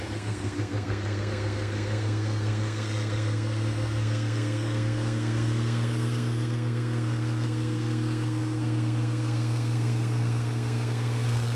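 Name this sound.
tractor engine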